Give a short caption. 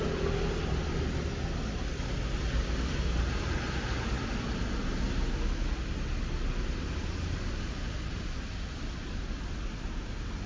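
Road traffic on wet roads.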